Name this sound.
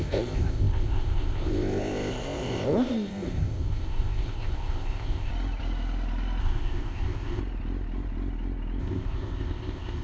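motorcycle engine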